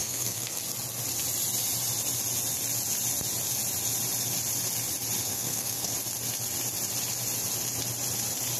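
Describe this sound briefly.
Lamb pieces sizzling steadily in a hot cast-iron skillet, with a low steady hum underneath.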